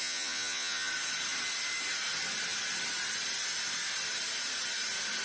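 Table saw running with a steady high whine and hiss as its blade rips a pine board fed along the fence against a feather board.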